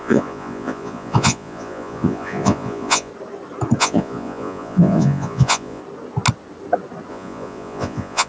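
Scattered sharp clicks of computer input, about a dozen with uneven gaps, plus a brief low sound about five seconds in.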